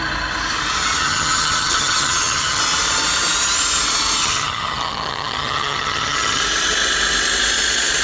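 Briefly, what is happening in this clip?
1/16-scale RC Volvo A60H articulated dump truck with a hydraulic conversion: its hydraulic pump whines and hisses in several stretches with short breaks as the tipper body lowers, over the steady diesel engine sound from its sound module.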